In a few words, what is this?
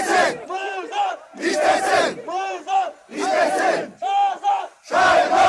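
crowd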